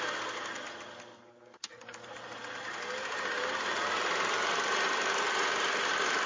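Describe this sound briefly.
Steady mechanical clatter with hiss and a constant high whine, of the kind a running film projector makes.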